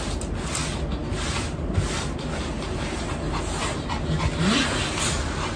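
A small dog whining, a short rising whimper about three and a half to four and a half seconds in, over soft rubbing of a cloth wiping a wooden floor.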